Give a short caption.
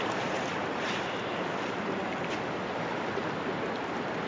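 Fast river current rushing steadily, an unbroken wash of water noise.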